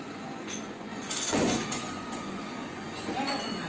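A loaded barbell with iron plates is cleaned from the floor to the shoulders, with a sharp metallic clank about one and a half seconds in as the bar is pulled up and caught, over a steady background noise.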